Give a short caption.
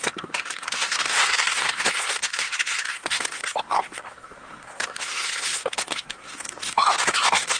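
Tent fabric rustling and crinkling as the tent is folded up, coming and going in stretches with a few sharp clicks and brief pauses.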